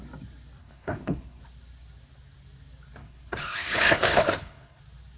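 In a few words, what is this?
cordless drill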